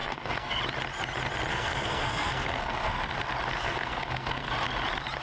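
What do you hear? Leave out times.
RC short course buggy driving hard on a dirt track, heard from inside its body shell: its motor and drivetrain whine up and down with the throttle over a constant rattle and tyre noise, broken by frequent knocks from bumps, jumps and landings.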